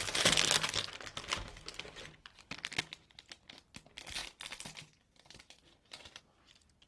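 Foil-lined cookie wrapper being torn open and crinkled. The crackle is dense and loud for the first couple of seconds, then thins to scattered lighter crinkles.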